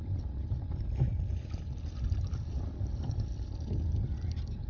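Wind buffeting the microphone, a low uneven rumble, with a few faint knocks.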